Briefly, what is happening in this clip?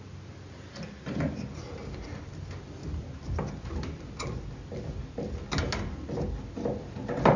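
Stainless steel screws being turned by hand with a screwdriver into the aluminium greenhouse frame and the roof-vent opener's bracket: scattered small clicks, scrapes and knocks of metal handling.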